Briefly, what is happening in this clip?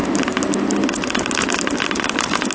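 Road and wind noise picked up by a camera mounted on a moving bicycle.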